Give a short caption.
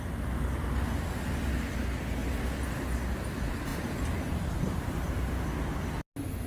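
Loud, steady highway traffic: the continuous rumble of passing cars.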